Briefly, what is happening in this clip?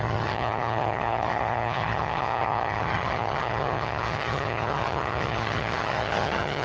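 Airplane engine noise from a plane flying by at an air show: a steady, loud rushing.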